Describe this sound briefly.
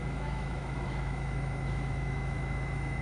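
R68-series subway train at the station, giving off a steady electrical hum and a high whine from its equipment.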